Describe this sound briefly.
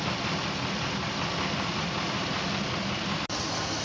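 Dodge 4.7 L V8 engine idling steadily, warming up so that coolant is drawn through the freshly refilled cooling system.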